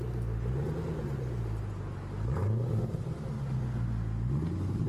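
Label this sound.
car exhaust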